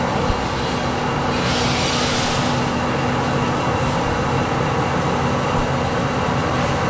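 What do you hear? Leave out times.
Marvel 8-Mark-1 vertical bandsaw running idle with no cut: its three-phase motor, variable-speed drive and moving blade give a steady hum and whir, with the coolant pump running along with the blade.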